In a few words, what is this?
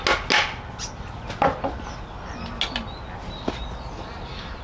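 chopping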